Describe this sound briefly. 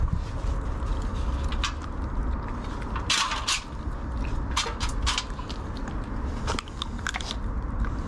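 A puppy eating from a stainless steel bowl: irregular crunching, chewing and licking clicks and scrapes against the metal, over a steady low rumble.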